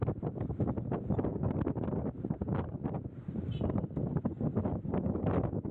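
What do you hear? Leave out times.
Wind buffeting the microphone at an open window of a moving vehicle, loud and gusty, with the vehicle's travel noise underneath.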